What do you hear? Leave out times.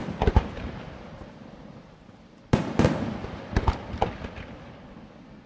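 Aerial firework shells bursting in volleys.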